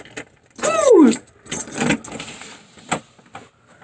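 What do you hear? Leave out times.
Clicks and rustling from a handheld phone being moved about.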